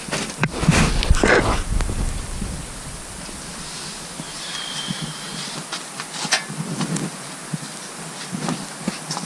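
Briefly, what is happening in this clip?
Handling noise from a hand-held camera: scattered small clicks and knocks.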